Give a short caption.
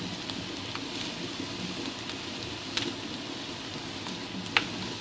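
Large pot of potatoes, stewed goose meat and fried carrot and onion simmering on the stove.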